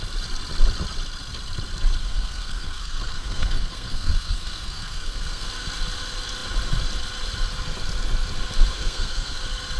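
Bajaj Pulsar RS200 single-cylinder motorcycle ridden slowly over a rough gravel track: the engine runs quietly under an uneven low rumble and knocking from the bumps.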